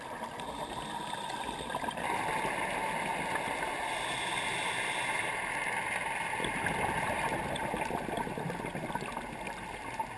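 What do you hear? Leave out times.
A scuba diver's regulator breathing heard underwater.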